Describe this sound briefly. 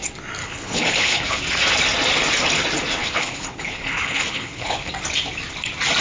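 Clothes being washed by hand in a plastic tub of soapy detergent water.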